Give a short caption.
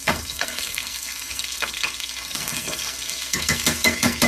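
Halibut fillets sizzling in hot basting oil and butter in a stainless-steel frying pan: a steady frying hiss.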